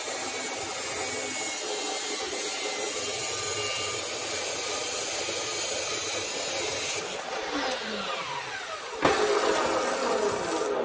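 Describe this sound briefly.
DeWalt abrasive chop saw cutting through steel.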